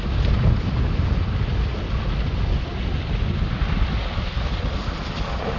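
Wind buffeting the microphone during a downhill ski run, a steady low rumble, with the hiss of skis sliding over packed, tracked snow.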